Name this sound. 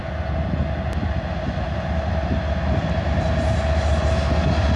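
freight train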